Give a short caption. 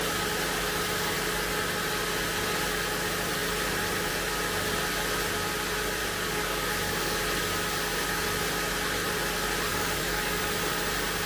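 Benchtop spindle sander running steadily as a pine part is sanded against its drum.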